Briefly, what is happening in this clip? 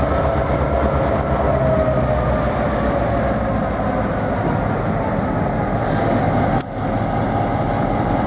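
Diesel switcher locomotive running at low speed, its engine making a heavy low rumble, with a squeal from the wheels that rises and falls in pitch.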